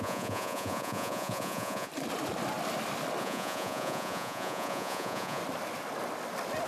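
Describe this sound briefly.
Several people swimming and thrashing through shallow lake water: continuous splashing, with many sharp slaps of arms and hands striking the surface.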